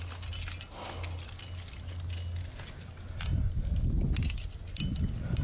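Climbing rack of metal carabiners and cams jangling and clinking as a quickdraw is unclipped from the harness and clipped in, with many small sharp metal clicks. Louder low, muffled rumbling comes in the second half.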